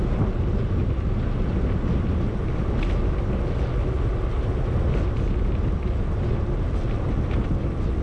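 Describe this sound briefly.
Wind buffeting the microphone of a moving bicycle, a steady low rumble that does not let up.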